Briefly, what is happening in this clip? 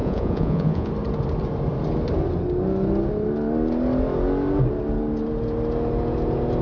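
Porsche 991 GT3 RS's naturally aspirated 4.0-litre flat-six accelerating: the engine note climbs in long rising sweeps and drops suddenly at a few points, the quick upshifts, before climbing again.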